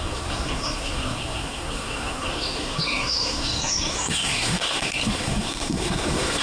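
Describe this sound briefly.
Spring woodland with a songbird's long, dry, even trills repeating. They are broken by scattered rustles and sharp cracks of someone stepping through brush and dry debris.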